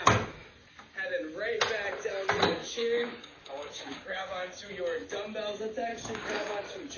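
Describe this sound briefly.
Indistinct talking that the recogniser caught no words from.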